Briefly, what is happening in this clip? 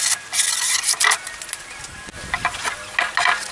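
Sandpaper rubbing over a wooden panel by hand, soft and scratchy with a few sharp clicks.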